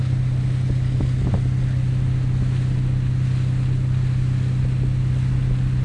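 Towing motorboat's engine running at steady speed, a constant low drone, with rushing water and wind noise on the microphone.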